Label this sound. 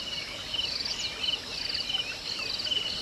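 chirping animal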